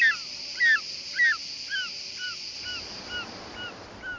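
Cicadas singing steadily, with a bird calling over them in short falling notes about two a second. The first few notes are loudest and the rest fainter, and all sound cuts off suddenly near the end.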